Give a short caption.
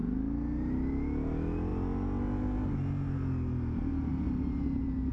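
Ducati Multistrada V4 Pikes Peak's 1158 cc V4 engine under way.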